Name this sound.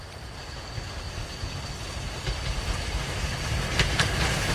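steam train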